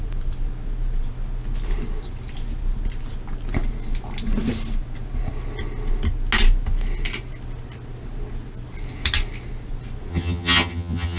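Small clicks, taps and scrapes of a diecast toy car being handled and pried apart: the metal base and body knocking and clicking against each other and the fingers, with sharper clicks about six and ten seconds in.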